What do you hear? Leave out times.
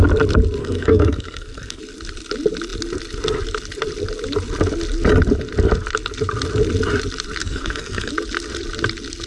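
Underwater sound picked up by a camera in a waterproof housing during a dive: a steady muffled water noise with low rumbling, broken by scattered sharp knocks and clicks.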